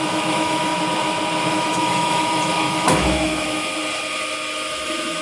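TOS BUAJ 28 cylindrical grinder running with a steady hum and whine. About three seconds in there is a single clunk, after which the highest whine drops out, as the automatic grinding cycle ends and the infeed resets.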